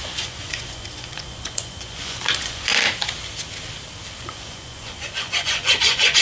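Cardstock being handled: one sharp paper swish about two and a half seconds in as a cut cardstock piece is picked up, then near the end a fast run of scratchy rubbing as a precision-tip glue bottle is drawn across the cardstock.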